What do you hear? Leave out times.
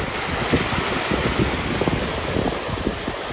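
Wind buffeting the microphone over waves breaking on the shore, in uneven gusts.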